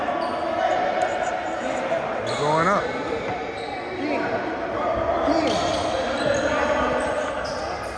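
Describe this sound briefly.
Players' and onlookers' voices echoing in a gymnasium, with a basketball bouncing on the hardwood floor.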